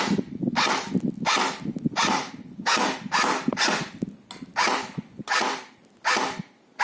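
A&K M4 airsoft electric rifle firing single shots: about a dozen sharp snaps in steady succession, a little under a second apart. The 13-year-old rifle still runs mostly on factory parts, with a newly fitted SP100 spring.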